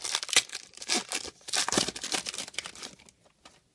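Foil-lined trading card pack wrapper crinkling and tearing open in the hands, a dense crackle that dies away about three seconds in and leaves a few soft ticks.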